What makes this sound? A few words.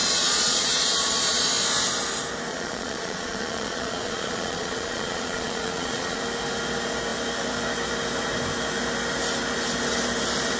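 shaft cutter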